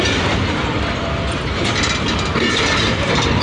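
Pakistan Railways passenger coaches rolling past with a steady rumble, their steel wheels clacking sharply over rail joints a few times.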